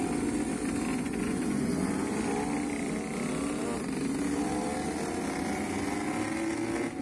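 Several two-stroke underbone motorcycles, Suzuki RG Sports, revving as they ride off, with several engine notes overlapping and rising and falling. The sound drops a little near the end.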